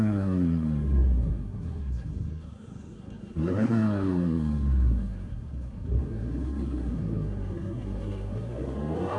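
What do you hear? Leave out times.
Volkswagen Golf Mk6 engine and exhaust being blipped from idle.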